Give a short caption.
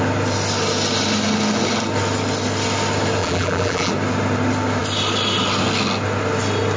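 Electric wood lathe running with a steady low hum while a hand turning chisel cuts the spinning wooden spindle, a continuous rough scraping hiss that grows sharper several times as cuts bite harder.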